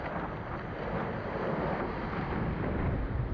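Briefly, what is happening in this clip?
Sea water rushing and splashing close against a surfboard's nose as broken wave whitewash washes over it, mixed with wind buffeting the microphone.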